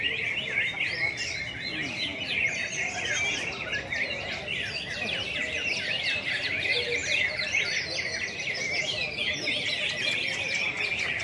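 Many caged green leafbirds (cucak hijau) singing at once, a dense, unbroken chorus of rapid chirps and whistles.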